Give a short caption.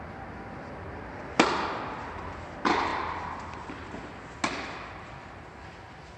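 Tennis ball struck back and forth with rackets in a doubles rally.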